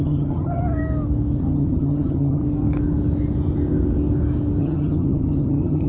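Domestic cat giving a short meow about half a second in, over a steady low hum.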